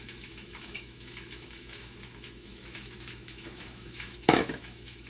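Fresh spinach and greens frying gently in a hot pan of olive oil: a faint crackle over a steady low hum, with one loud sharp knock near the end.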